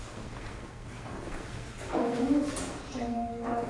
short walk in Rundale park museum